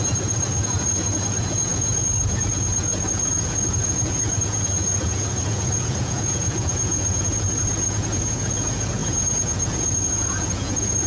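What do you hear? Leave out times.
Boat engine running steadily as a low rumble, with a constant high-pitched whine over it.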